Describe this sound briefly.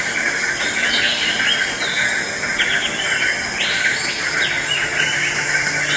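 Birds chirping in short scattered calls over a steady, high insect drone.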